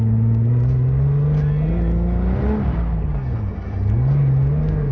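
Dune buggy engine heard from on board while driving over sand, running steadily under throttle, rising in pitch about two and a half seconds in, dropping off briefly as the throttle lifts near four seconds, then picking up again.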